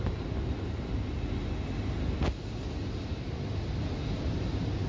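Steady low rumble of outdoor town or station ambience, with one sharp click about halfway through.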